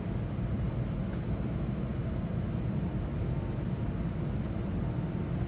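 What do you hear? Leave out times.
Cabin noise of an Airbus A319 taxiing, its CFM56 turbofan engines running at low taxi thrust with a steady low rumble.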